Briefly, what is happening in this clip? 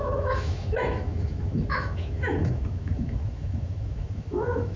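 Maine Coon cat meowing faintly: a few short calls, one rising in pitch, with a few soft taps between them.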